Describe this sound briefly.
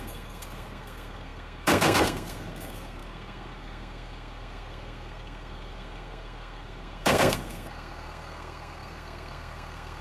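M2 .50-caliber heavy machine gun on a vehicle mount firing five short bursts of rapid shots.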